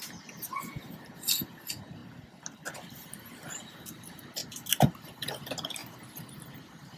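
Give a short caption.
Small hardware being handled by hand: scattered light clicks and clinks.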